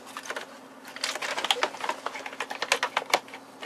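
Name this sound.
plastic trim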